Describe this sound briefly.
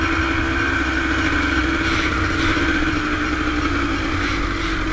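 Dirt bike engine running at a steady road speed, heard from the rider's helmet with a heavy low rumble.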